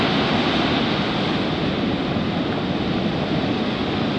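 Ocean surf breaking and washing up the beach: a steady rush of waves with no distinct events.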